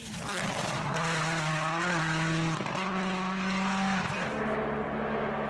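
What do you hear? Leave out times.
WRC Rally1 hybrid rally cars (turbocharged 1.6-litre four-cylinders) driving hard through a stage one after another. Their engines rev up and drop back over and over through fast gear changes and downshifts.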